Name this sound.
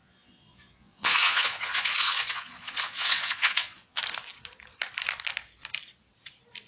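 wooden blocks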